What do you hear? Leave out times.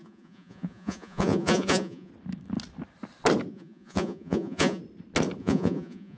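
Rapid-fire rifle shots from several rifles on a firing line.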